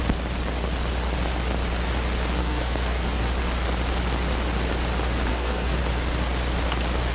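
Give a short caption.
Steady hiss and low hum of an old film soundtrack, broken by a few sharp clicks at irregular intervals.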